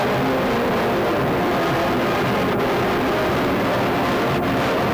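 Wind band of trumpets, saxophones and tubas playing a sustained passage, very loud and overdriven in the recording.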